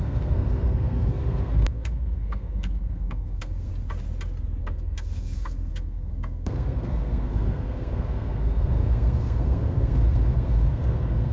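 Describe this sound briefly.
Classic Mercedes-Benz coupé driving: a steady low rumble of engine and road noise.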